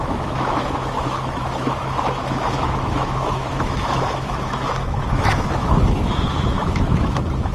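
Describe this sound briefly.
Sea water splashing and washing along the hull of a Hobie Revo pedal kayak as it moves through open-ocean swell, with wind buffeting the microphone.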